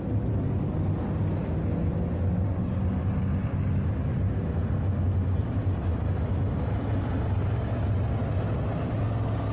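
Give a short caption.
Dirt-track race car engines running at low speed as the cars roll past on a slow lap.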